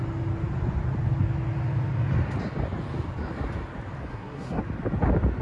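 Infiniti G37's 3.7L V6 idling steadily through its aftermarket exhaust, the steady engine note dropping out about halfway through. Wind then buffets the microphone in gusts, strongest near the end.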